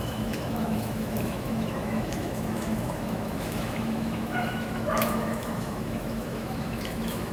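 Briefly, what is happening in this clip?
Wet chewing and mouth sounds of a man eating rice and fish curry by hand, with his fingers squishing and mixing rice against a steel plate.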